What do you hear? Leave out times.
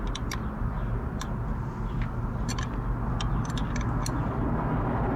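A dozen or so faint, irregular clicks of an Allen key working a screw in the hand guard's handlebar mount.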